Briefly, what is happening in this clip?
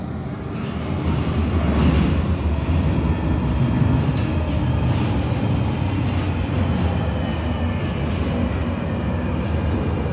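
London Underground Northern line 1995-stock tube train running into a deep-level platform: a continuous rumble with metallic wheel squeal and whistling as it brakes in.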